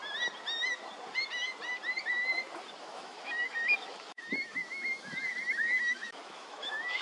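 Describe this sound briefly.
Far Eastern curlews calling in flight.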